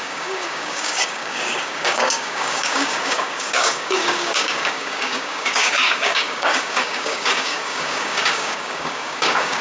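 Irregular sharp clinks and knocks of metal kitchenware: first a round cake tin being handled, then a kitchen knife tapping and scraping on the surface as it cuts around a paper template on a set cheesecake.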